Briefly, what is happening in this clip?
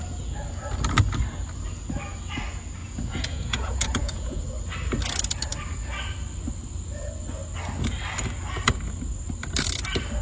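Hand tools tightening the hex bolts of a steering wheel hub adapter: irregular clicking and metal-on-metal ticking.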